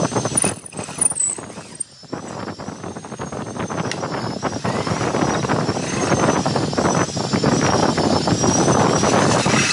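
Pine blocks clacking and scraping as they are shifted by hand along steel threaded rods, over a steady background noise. The sound drops out briefly about one and a half seconds in.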